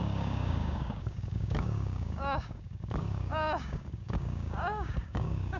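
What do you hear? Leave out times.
KTM 1290 Super Duke's V-twin engine idling in neutral, with a few knocks and scrapes as the rider gets off the bike.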